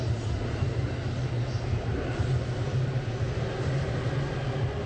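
JR Yokosuka Line electric commuter train rolling past close by, a steady low rumble of wheels on rail and running gear.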